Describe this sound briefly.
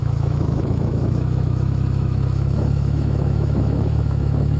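Yamaha TDM 850 parallel-twin engine running steadily as the motorcycle rides a rough gravel track, with knocks and rattles as it rolls over stones.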